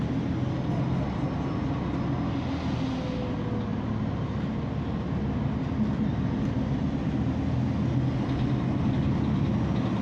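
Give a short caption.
Interior of a 2013 MAN Lion's City G articulated CNG bus under way: the MAN E2876 gas engine and ZF automatic drivetrain run with a steady drone and road noise.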